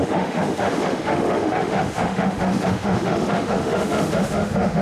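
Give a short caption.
GWR pannier tank steam locomotive No. 1501 working a train, its exhaust chuffing in regular beats. The beats grow louder and quicken steadily as the engine picks up speed, with a hiss of steam behind them.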